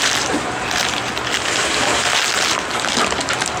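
Package wrapping rustling and crinkling as it is handled, with irregular small crackles and one louder crackle about two and a half seconds in.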